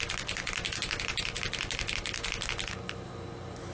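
Bottle of reduced white airbrush paint being shaken, its mixing ball rattling in fast, even clicks about ten a second, which stop about three seconds in.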